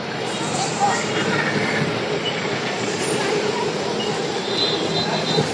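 Busy street ambience: a steady wash of crowd chatter and passing traffic, with faint short high tones near the end.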